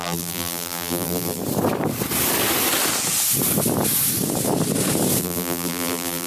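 Wind buffeting the camera microphone as a snowboard slides and carves over groomed snow: a steady, loud rushing noise that swells and dips with the turns.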